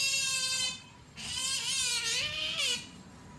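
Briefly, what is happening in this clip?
Asian small-clawed otter calling over and over.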